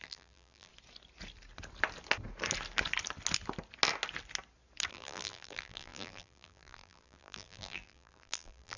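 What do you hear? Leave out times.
Homemade slime full of flat glass pebbles being squeezed and kneaded by hand.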